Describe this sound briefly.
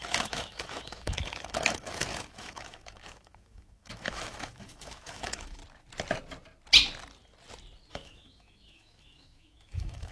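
Rustling and clattering of handling close to the microphone, with two sharp loud clicks. Between them come short runs of faint, high, rapid cheeping from newly hatched reina mora (ultramarine grosbeak) nestlings begging in their cup nest.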